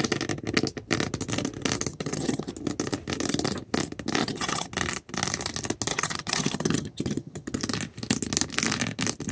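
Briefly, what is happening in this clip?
Rapid scratching and tapping with the backs of fingernails on an object, a dense run of quick scratchy strokes.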